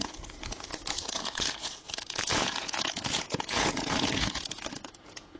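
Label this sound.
card pack wrapper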